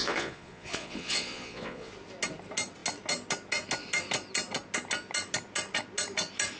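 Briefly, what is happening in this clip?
Small metallic clicks as the dropout's alignment adjuster bolt is worked with a hex key: a few scattered ones.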